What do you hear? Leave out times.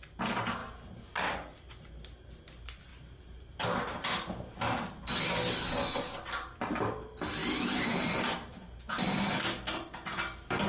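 Cordless drill with a 10 mm socket running in several short bursts, backing out the bolts that hold the air handler's blower motor in its housing. A few sharp knocks come before the drilling starts.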